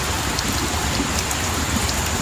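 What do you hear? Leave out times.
Water drops falling on wet leaves and rock: a steady patter with scattered sharp individual drips, over a steady high-pitched whine.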